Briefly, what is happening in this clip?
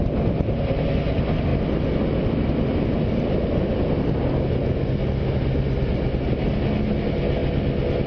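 ProDrive surface-drive mud motor running steadily, pushing the jon boat along. Its engine speed shifts slightly a few times.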